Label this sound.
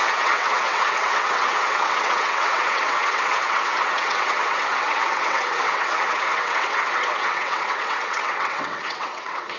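audience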